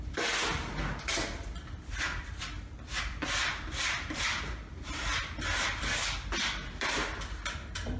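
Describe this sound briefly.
Broad steel filling knife scraping and swishing across a plaster wall as it spreads and smooths a skim coat of filler, in repeated irregular strokes, a few of them louder.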